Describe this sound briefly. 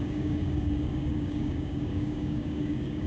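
Cabin noise of a Boeing 777-300 rolling on the ground after landing: a steady low rumble from the wheels and engines.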